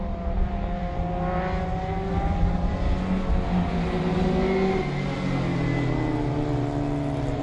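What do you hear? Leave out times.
Several racing cars' engines, heard from trackside.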